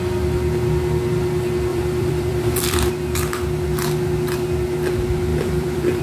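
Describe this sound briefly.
Crispy fried crab crunching and crackling as it is broken and eaten by hand.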